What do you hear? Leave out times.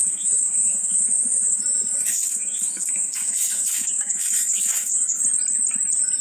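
Wing flaps and rustling in the bush as an adult spotted dove comes to its nest of chicks.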